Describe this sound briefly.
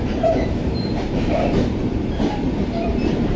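ER2R electric multiple unit heard from inside its door vestibule while running along the track: a steady loud rumble of wheels on rail with rattling.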